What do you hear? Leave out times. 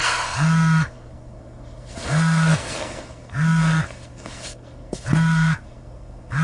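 A mobile phone vibrating with an incoming call: three pairs of short buzzes.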